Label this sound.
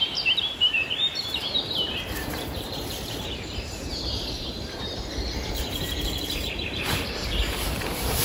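roe deer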